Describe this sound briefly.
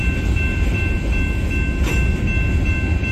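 Covered hopper cars of a long freight train rolling past a grade crossing: a loud, steady low rumble of steel wheels on rail. A few steady high ringing tones sit over it.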